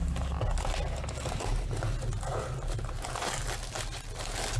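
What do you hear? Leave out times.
Hands tearing open a cardboard trading-card box by its pull tab and handling the crinkly black plastic wrapper inside.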